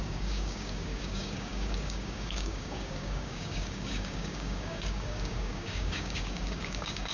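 A knife cutting through raw chicken meat and skin, with faint wet squishing and scattered small clicks, over a low steady hum.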